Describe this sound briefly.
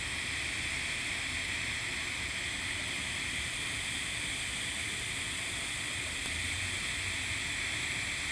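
TIG welding arc on carbon steel pipe, a steady hiss with no breaks, during the root pass as filler wire is dipped into the puddle to tie in at a tack.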